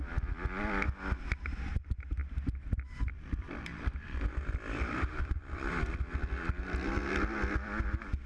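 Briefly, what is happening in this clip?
Motocross bike engine revving up and falling back again and again through the turns and straights, heard from on board the moving bike, over heavy low rumbling and frequent knocks and rattles from the ride over the bumps.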